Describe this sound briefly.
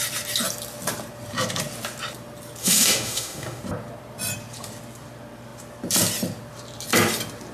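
Dishes and cutlery clinking and scraping in a kitchen: an irregular run of sharp clicks and clatters, over a faint steady hum.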